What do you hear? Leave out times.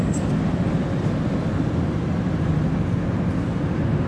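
City street ambience.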